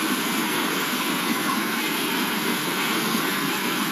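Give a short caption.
Swollen, muddy river rushing over rapids: a steady, unbroken noise of fast-flowing water.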